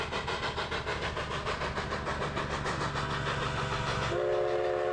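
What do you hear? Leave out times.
Narrow-gauge steam locomotive working hard upgrade, its exhaust beating in a fast, steady rhythm.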